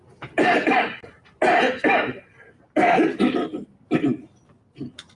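A man coughing repeatedly: a fit of several loud, harsh coughs over about four seconds, then a softer one.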